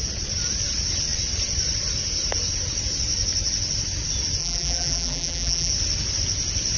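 Steady, high-pitched chorus of insects such as crickets or cicadas, over a low rumble, with a single faint click about two and a half seconds in.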